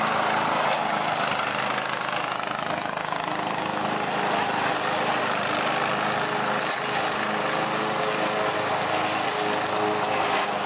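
Riding lawn mower's engine running steadily under load as it mows grass, a constant engine hum over the rush of the cutting deck.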